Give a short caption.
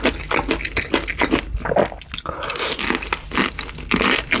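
Close-miked chewing of crunchy deep-fried chicken feet.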